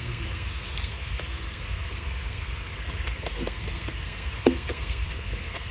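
Outdoor background: a steady low rumble under a steady high insect drone, with scattered faint ticks and a brief sharper sound about four and a half seconds in.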